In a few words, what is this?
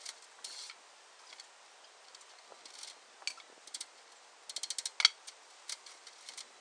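scaffolding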